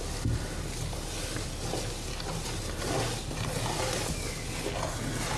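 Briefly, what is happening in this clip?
Wooden spoon stirring dissolved soap and sea salt in a stainless steel pot during salting out: uneven swishing strokes through the liquid, with scattered light knocks of the spoon against the pot.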